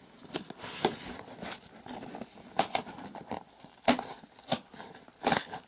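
Cardboard shipping box being worked open by hand: flaps pulled and torn free of packing tape, with scraping and rustling of cardboard and a series of irregular sharp knocks as the box is handled.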